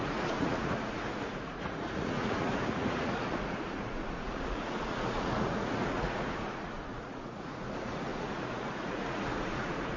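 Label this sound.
ocean waves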